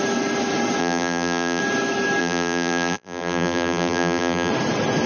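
Tea-processing machinery running, a loud steady mechanical noise with a faint high whine over it. It cuts out for an instant about three seconds in, then resumes.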